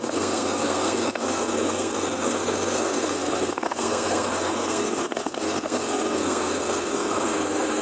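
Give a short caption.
Small single-cylinder commuter motorcycle engine running at a steady cruising speed.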